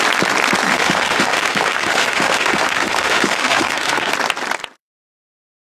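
Crowd applauding, a dense patter of many hand claps that cuts off suddenly about five seconds in.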